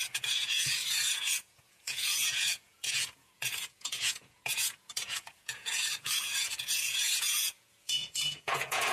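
A spoon scraping and stirring around the bottom of a small stainless-steel saucepan of melted butter, in a string of strokes with short gaps between them, the loudest near the end.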